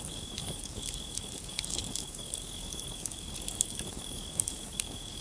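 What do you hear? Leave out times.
Wood campfire crackling, with scattered sharp pops throughout, over the steady high trill of crickets.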